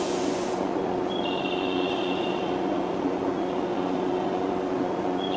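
Stationary 113-series electric train standing at the platform with a steady hum from its running onboard equipment. A short hiss comes right at the start, and faint high two-tone beeps sound twice, about two seconds in and near the end.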